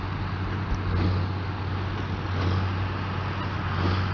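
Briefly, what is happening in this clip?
Straight-piped New Holland 8970 tractor's six-cylinder turbo diesel working under load while pulling a square baler.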